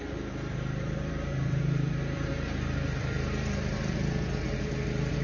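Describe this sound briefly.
Cub Cadet RZT-50 zero-turn mower's engine running steadily as the mower is driven. It is a formerly non-starting mower now running after a new carburetor and crankshaft seal.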